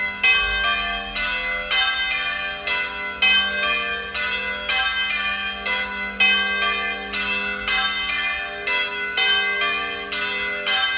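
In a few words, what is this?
church bell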